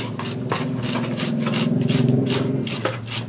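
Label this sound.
cement scraping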